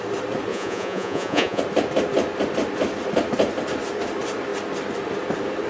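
Quick light taps of a paintbrush dabbing paint onto a stretched canvas, about five a second for a couple of seconds, with a sharper click near the end, over a steady hum.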